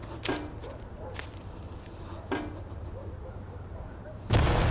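A hand tool digging into earth, a sharp stroke with a dull thud roughly once a second. Near the end a sudden loud low boom of dramatic film score cuts in and keeps going.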